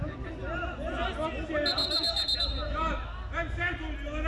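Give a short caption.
Several men's voices calling and shouting across a football pitch.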